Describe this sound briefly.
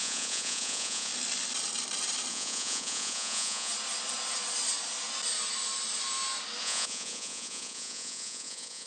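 MIG welder arc crackling and sizzling as it runs beads on heavy steel plate.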